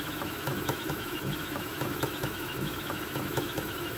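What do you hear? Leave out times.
Voron V2.4 3D printer running a fast print: a steady fan noise with the stepper motors humming and small ticks as the toolhead moves.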